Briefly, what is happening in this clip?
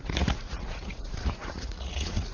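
Handling noise as an AR-15 rifle is lifted and settled on its bipod on a wooden picnic table.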